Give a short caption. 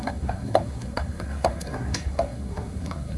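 Motor oil glugging out of a 5-quart plastic jug into a funnel.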